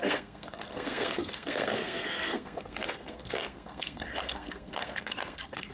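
Two people eating chicken curry and rice with their hands: wet chewing, biting and lip smacks, many short sharp clicks, and a denser hissing stretch of chewing about one and a half seconds in.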